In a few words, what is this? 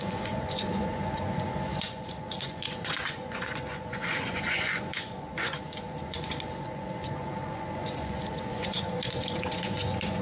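marble run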